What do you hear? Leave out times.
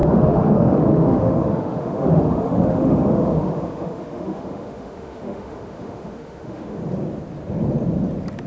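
A long peal of thunder rumbling.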